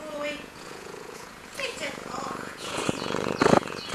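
A tabby cat purring right at the microphone, with a couple of loud scuffing bursts near the end.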